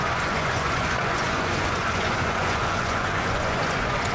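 Hot oil bubbling and sizzling around battered chicken pieces deep-frying in a large kettle: a steady hiss with small crackles.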